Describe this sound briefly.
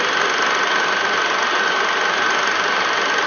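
Film projector running steadily.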